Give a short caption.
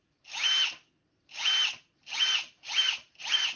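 The brushless motor of a DeWalt DCD996 cordless hammer drill, out of its housing, is run off the trigger in repeated short bursts.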